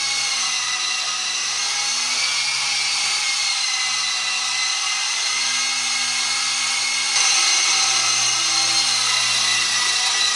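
FMA Direct Dragonfly 5 electric RC helicopter flying: a steady, high motor-and-rotor whine, its pitch sagging slightly near the end.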